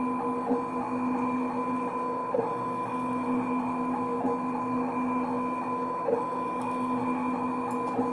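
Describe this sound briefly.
ClearPath servo motors of a home-built egg-painting CNC machine whining steadily as they turn the egg and swing the marker through a pattern of arcs.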